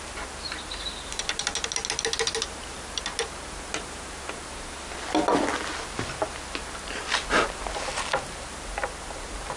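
A quick rattle of small metallic clicks about one and a half seconds in, then a few scattered light knocks and taps. These are the brass loading tool and the raised breech chamber of an 1849 Kammerlader rifle being handled during loading.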